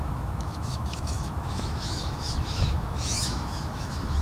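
A bird giving a rapid series of harsh, noisy calls, about three a second, starting about one and a half seconds in. A few light clicks come before the calls, over a low wind rumble on the microphone.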